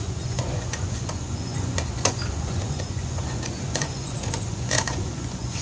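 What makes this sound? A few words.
swing set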